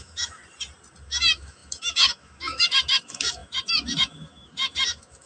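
Zebra finches calling: a long string of short, high beeping calls in quick, irregular succession.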